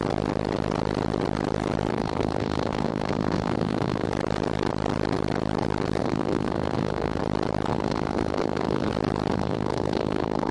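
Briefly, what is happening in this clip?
Ship's engine droning steadily while sea ice grinds and scrapes along the hull as the icebreaker pushes through it, with a sharper crack here and there.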